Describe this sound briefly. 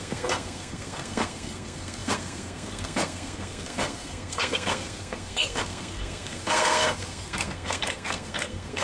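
Cat licking and grooming at close range.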